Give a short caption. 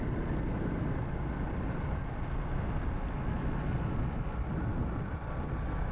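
Motorcycle engine running while riding, with wind rushing over the helmet or handlebar microphone; the engine pitch rises and falls a little with speed.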